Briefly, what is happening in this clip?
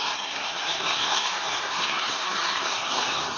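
Electric toothbrush running with a steady buzz, its head in a capuchin monkey's mouth against his teeth.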